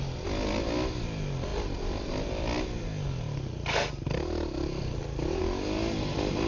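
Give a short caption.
Dirt bike engine running at low speed while the bike circles tightly around cones.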